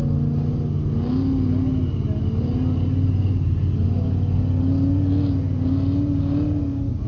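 Chevy truck's engine revving up and down, its pitch rising and falling repeatedly, as the truck drives through deep mud in two-wheel drive.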